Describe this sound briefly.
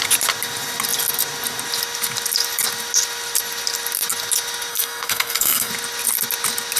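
Irregular light clinks and taps as a ladle scoops pickle slices and brine from a plastic bowl into a glass mason jar, knocking against the bowl and the jar.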